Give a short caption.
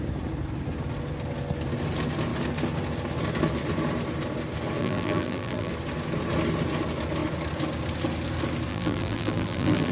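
Heavy diesel road-construction machinery running steadily at a worksite.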